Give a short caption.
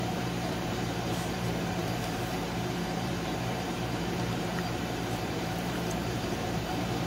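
Steady low hum with a faint hiss, unchanging throughout: background room noise, with no distinct sound standing out.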